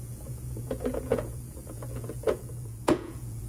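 A low steady hum with scattered light clicks and knocks; one sharp click a little past two and a half seconds in is the loudest.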